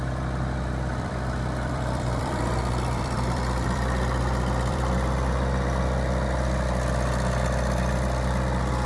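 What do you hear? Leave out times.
Diesel engine of a New Holland skid steer running steadily as the machine drives and turns.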